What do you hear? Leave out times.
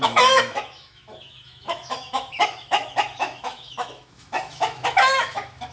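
Chickens clucking in quick runs of short calls, with three louder, longer calls rising over them.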